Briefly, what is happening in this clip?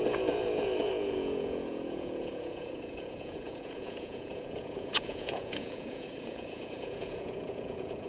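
Dirt bike engine heard from the rider's helmet, revs dropping as the bike slows.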